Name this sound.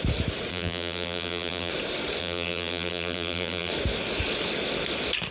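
speargun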